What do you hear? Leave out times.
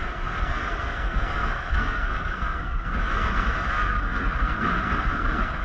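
Strong wind buffeting the microphone: a steady rushing noise with a low rumble.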